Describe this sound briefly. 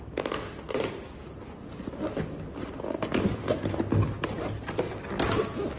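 Cardboard blind-box case and its boxes being handled: irregular rustling and scraping of paperboard, with sharper taps and knocks now and then.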